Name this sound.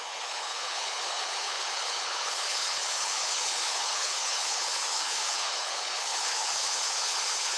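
machine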